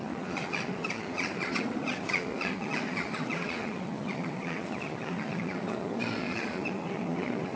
Schlosspark Herten, Lieferantenzufahrt zur LWL-Klinik - Vogelgezwitscher im Schlosspark Herten
Birds chirping on a mild February evening in the park of Herten, Germany. Recorded with my iPhone 5.
Herten, Germany